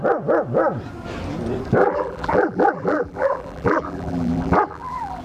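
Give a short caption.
Dogs barking in quick runs of short barks.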